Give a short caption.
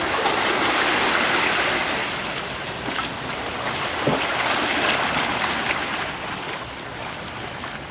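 Sea waves surging and washing over rocks.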